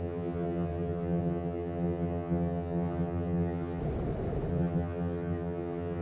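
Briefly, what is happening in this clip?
Motor vehicle engine running under steady road noise and wind rumble.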